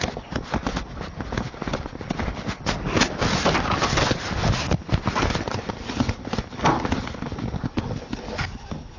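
Handling noise: rustling and irregular knocks as the camera rubs and bumps against fabric.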